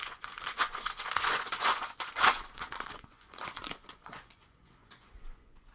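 Trading card pack wrapper being torn and crinkled open for about three seconds, followed by lighter clicks and snaps as the cards are handled.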